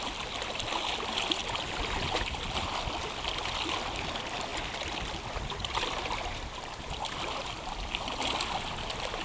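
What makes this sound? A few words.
lake waves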